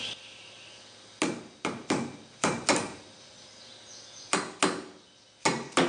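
An orange mallet tapping a machined high steer arm down onto the studs of a Dana 60 steering knuckle: about nine sharp taps, mostly in quick pairs, starting about a second in.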